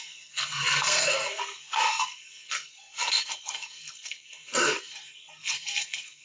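Kitchen handling sounds around a stainless steel mixing bowl as spices are spooned in: two sharp clicks about one and a half and four and a half seconds in, a short muffled rustle about half a second in, and a few fainter clicks near the end.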